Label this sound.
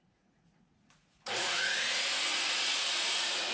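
miter saw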